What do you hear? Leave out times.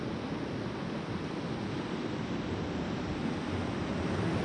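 Whitewater river rushing around a kayak running a rapid, with paddle strokes splashing and wind buffeting the camera microphone.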